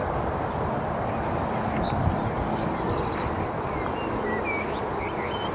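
Steady outdoor background noise with small birds chirping and whistling, a scatter of short high calls starting about a second in.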